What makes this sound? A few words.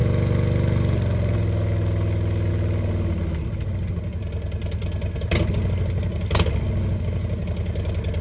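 motorcycle engine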